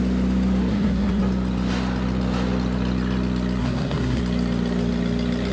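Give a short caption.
Ferrari V8 supercar engines idling as the cars crawl along, a steady note that holds its pitch with no revving.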